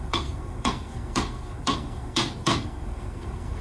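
A stylus tapping sharply on an interactive display board as a word is handwritten: about six separate clicks, one at the start of each pen stroke, spread unevenly over three seconds.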